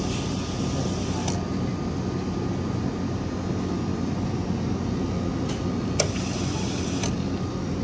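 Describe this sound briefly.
Self-serve soda fountain pouring into a paper cup: a steady hiss over a low hum, with a few sharp clicks from the dispenser.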